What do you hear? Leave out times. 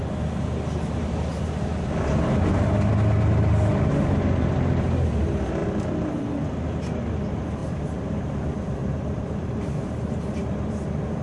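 Scania OmniCity single-decker bus heard from inside the saloon while under way: a steady engine and road drone.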